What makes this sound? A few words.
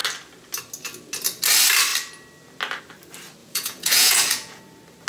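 cordless drill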